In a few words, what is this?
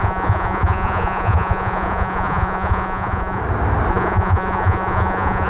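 birds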